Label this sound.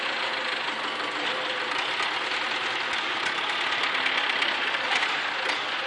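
tractor engine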